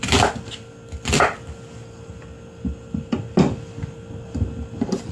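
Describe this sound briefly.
Chef's knife cutting through an onion and knocking on a wooden cutting board.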